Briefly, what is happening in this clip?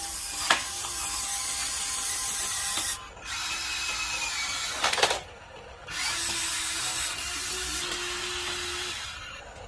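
Huina RC excavator's electric motors and geared drives whirring and ratcheting as it slews, tracks and raises its boom and arm, with short rising and falling motor whines.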